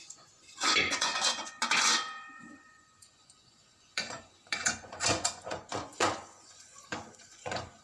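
Metal clattering and clinking against an aluminium pot holding a tempering of oil, curry leaves and dried red chillies. There is a loud clatter with a brief ring about half a second in, then a run of sharp knocks from about five seconds on.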